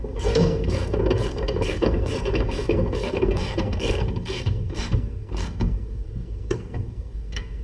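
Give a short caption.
Socket ratchet wrench clicking in short irregular spells as bolts on the transmission mounting bracket are tightened.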